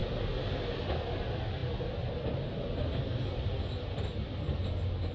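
A steady low rumble with a broad hiss over it, unchanging in level.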